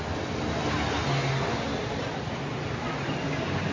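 Steady city street noise: road traffic passing, with faint voices of passers-by.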